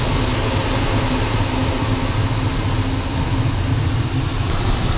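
Small aircraft's engines running steadily, heard inside the cockpit as a low, even drone while the plane moves along the runway before takeoff.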